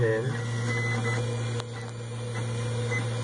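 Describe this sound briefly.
3D-printed bevel-gear gearbox on a 3D printer running under its motor.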